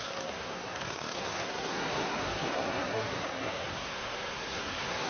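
Steady rushing of surf breaking on a sandy beach, with a few faint ticks near the start.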